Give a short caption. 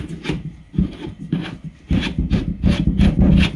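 Hand-handling noise on a corded impact drill.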